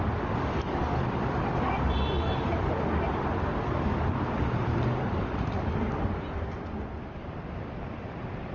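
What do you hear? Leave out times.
Ride noise of an electric monorail train.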